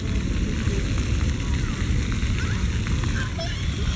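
Steady hiss of splash-pad fountain jets spraying and spattering onto wet pavement, with a low rumble underneath.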